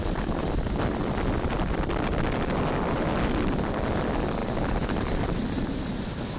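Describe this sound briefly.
Ocean surf breaking and washing through shallow water, with heavy wind buffeting the microphone.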